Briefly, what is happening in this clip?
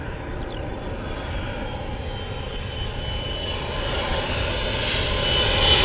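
Jet fighter's engine roar growing steadily louder as it takes off and comes closer, with a thin high whine that rises slightly in pitch.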